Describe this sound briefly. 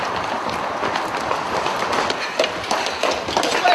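Several people running, their footsteps knocking quickly and unevenly.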